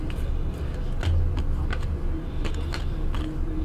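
Stiff, glossy O-Pee-Chee Platinum hockey cards being fanned and slid against each other in the hands: a few faint, sharp clicks and rustles over a low steady hum.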